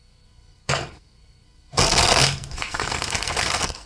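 A deck of tarot cards shuffled by hand. A short shuffle comes about a second in, then a louder burst at two seconds, followed by about two seconds of steady rustling as the cards slide together.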